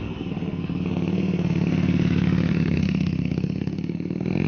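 Motorcycle engine running with a pulsing beat, swelling in the middle, then revving up with a rising pitch near the end.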